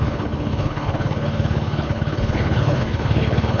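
Small motorbike engine running steadily while riding, a low even rumble.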